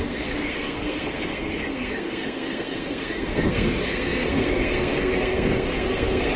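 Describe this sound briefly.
YT Decoy electric mountain bike being ridden on a dirt trail.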